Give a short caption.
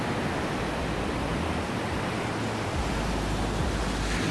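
Ocean surf washing onto a beach.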